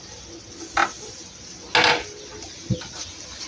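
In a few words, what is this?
bird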